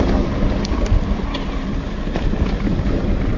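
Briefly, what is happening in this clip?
Wind buffeting an action camera's microphone while riding a bicycle at speed, over a low rumble of tyres on the road, with occasional sharp knocks from bumps.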